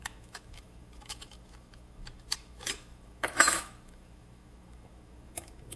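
Plastic parts of a Sharp PC-1246 pocket computer's case being handled and fitted back together: scattered light clicks, with a louder clattering rattle about three and a half seconds in and a few more clicks near the end as the back cover is pressed on.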